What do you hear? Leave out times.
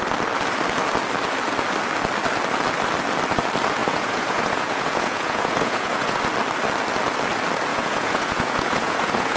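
Heavy rain falling steadily on a nylon camping tarp overhead, a dense, even hiss.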